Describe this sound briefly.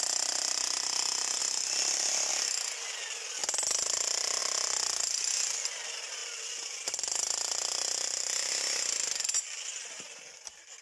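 Yato YT-82001 1600 W electric demolition hammer chiselling into thick concrete with steel wire mesh.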